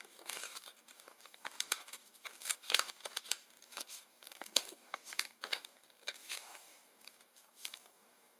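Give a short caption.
A sheet of printer paper rustling and crinkling as it is folded and creased by hand, in irregular short crackles.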